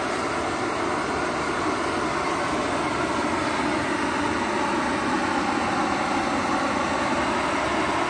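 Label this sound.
heat torch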